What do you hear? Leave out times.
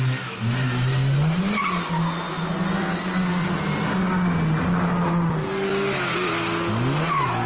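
A classic Lada saloon rally car's four-cylinder engine revving hard, its pitch climbing and dropping again and again through gear changes and lifts of the throttle.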